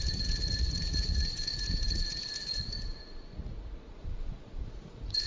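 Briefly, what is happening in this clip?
Altar (sanctus) bells ringing at the elevation of the chalice during the consecration.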